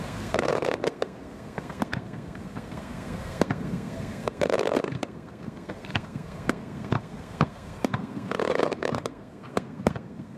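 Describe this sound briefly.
Professional fireworks display.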